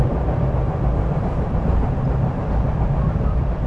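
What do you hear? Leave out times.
SEPTA Regional Rail electric commuter train running at speed, heard from inside the car: a steady low rumble.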